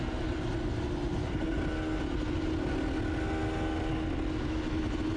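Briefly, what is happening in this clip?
A 2003 Aprilia MX125's 125 cc single-cylinder two-stroke engine running under way, holding a mostly steady pitch.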